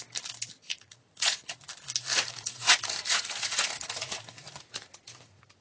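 Foil wrapper of an Upper Deck hockey card pack being torn open and crinkled by hand: a run of sharp crackles and rips that thin out near the end.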